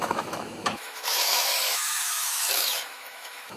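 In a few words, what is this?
cordless drill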